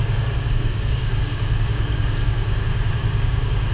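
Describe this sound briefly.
Freightliner Cascadia semi truck's diesel engine running steadily under way, heard from inside the cab as a low, even drone.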